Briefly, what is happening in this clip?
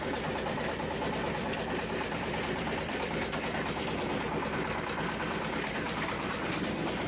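Village flour mill (chakki) machinery running with a steady mechanical din and a fast, even pulse.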